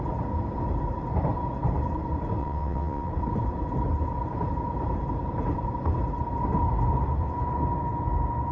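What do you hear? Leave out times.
Diesel railcar running along the track, heard from inside the car: a steady low rumble carrying a high, steady whine, with a few faint wheel clicks over rail joints.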